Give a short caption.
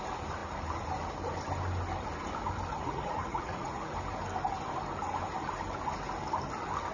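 Steady rushing water, like a stream, running without a break.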